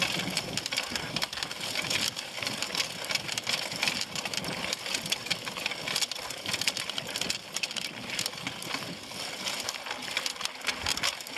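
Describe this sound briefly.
Mountain bike ridden over rocky dirt singletrack: the tyres crunch over gravel and stones, and the bike clatters and rattles over the bumps in an uneven stream of small knocks.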